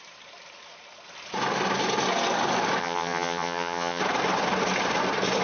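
Industrial vegetable slicing machine running as turmeric roots are fed through it: a loud, steady mechanical noise with a low hum that comes in abruptly about a second in, after a couple of seconds of faint background.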